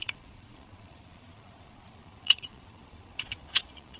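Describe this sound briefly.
Open-ended spanner wrench clicking and clinking against the spring pin's nut and the steel side bracket as the pin is tightened: about half a dozen sharp, irregular metal clicks.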